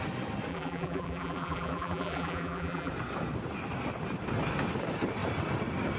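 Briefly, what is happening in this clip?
Motorcycle running at riding speed, with wind rushing over the microphone.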